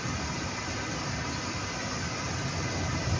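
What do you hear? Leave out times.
Bus running at speed, heard inside its cabin: a steady, loud drone of engine and road noise.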